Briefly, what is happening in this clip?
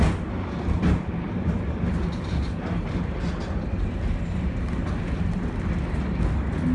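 M-24 museum tram running on its rails, heard from inside the car: a steady rumble from wheels and running gear.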